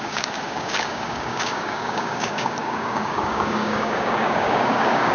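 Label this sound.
car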